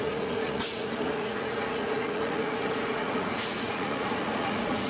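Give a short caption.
Brick-plant clay processing machinery running steadily: a motor-driven roller crusher drops crushed clay soil onto a box feeder conveyor.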